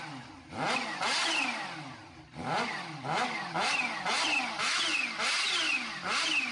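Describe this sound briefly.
Supercharged Kawasaki Ninja H2 inline-four revved in rapid repeated throttle blips while standing. A high supercharger whistle falls away as each rev drops.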